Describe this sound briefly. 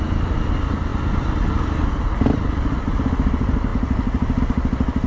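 Dual-sport motorcycle engine running as the bike rolls to a stop.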